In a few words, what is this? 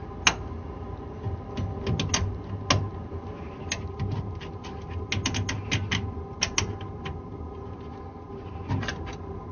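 hand tools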